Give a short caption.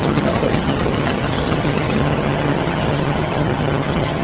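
Street ambience: steady traffic noise with people's voices in the background.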